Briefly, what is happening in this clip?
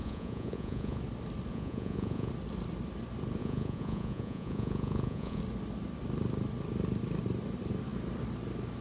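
Ginger tabby cat purring, a faint low rumble that swells and eases in slow waves.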